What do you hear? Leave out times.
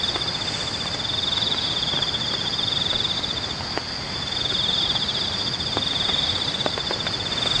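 Night chorus of insects and frogs: steady high pulsing trills over a continuous hiss.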